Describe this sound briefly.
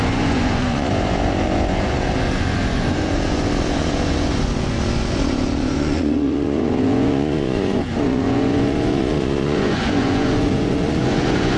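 A fuel-injected 610 cc single-cylinder supermoto engine, Husqvarna SM 610, accelerating hard through the gears.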